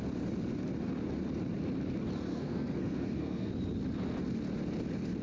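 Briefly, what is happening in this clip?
Yamaha Warrior 350 quad's single-cylinder four-stroke engine running steadily while the quad is ridden along a dirt track.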